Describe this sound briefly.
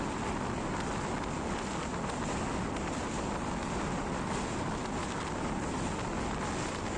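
Train running across a steel truss bridge, a steady, unbroken noise of the coach in motion, with wind buffeting the microphone through the open barred window.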